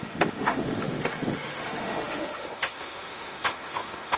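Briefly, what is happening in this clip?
Skateboard wheels rolling over stone paving, a rumble with sharp clacks as they cross slab joints and a drain grate.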